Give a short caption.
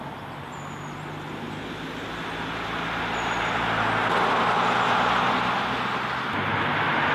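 Mercedes-Benz C300 BlueTEC Hybrid diesel-hybrid estate driving past on a road: steady tyre and engine noise, growing louder as the car comes near, with birds chirping.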